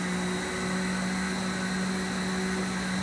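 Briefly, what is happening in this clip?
Steady background hum and hiss of a shop room.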